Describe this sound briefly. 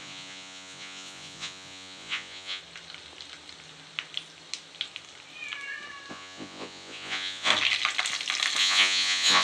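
Black peppercorns and cumin seeds frying in hot ghee and oil in a small nonstick pan for a tempering: a steady sizzle with scattered crackling pops.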